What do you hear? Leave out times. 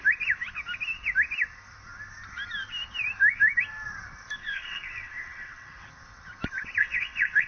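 Asian paradise flycatcher calling.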